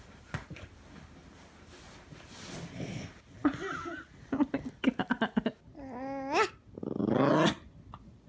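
A dog growling while it plays tug with a crawling baby's clothing. The growls come in a run of short bursts about halfway through, followed by longer, louder growls near the end.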